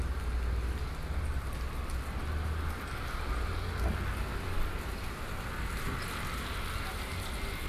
Wenchang Rd., Taitung City - Traffic Sound
Traffic Sound, Binaural recordings, Zoom H4n+ Soundman OKM II ( SoundMap20140117- 1)
Taitung City, Taitung County, Taiwan, 17 January